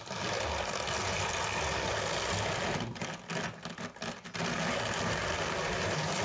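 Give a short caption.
Homemade hand-cranked drum carder turning, its two wire-toothed drums driven round by a belt and pulleys, with a steady mechanical running noise.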